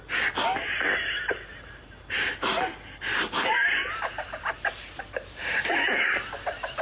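A man laughing into his clasped hands: about four breathy bursts of held-in laughter with quieter breaths between them.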